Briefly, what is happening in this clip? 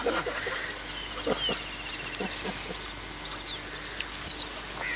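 Scattered short bird calls.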